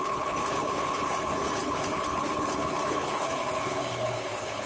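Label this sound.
band saw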